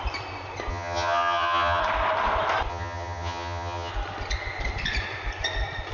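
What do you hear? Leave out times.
Badminton play on an indoor court: sharp smacks of rackets hitting the shuttlecock and short squeaks of players' shoes on the court mat.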